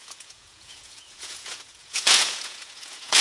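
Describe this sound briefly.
Dry banana leaves and brush crackling and rustling as they are handled and pushed aside, with several sharp cracks like snapping stems.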